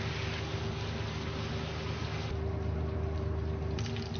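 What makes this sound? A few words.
frying food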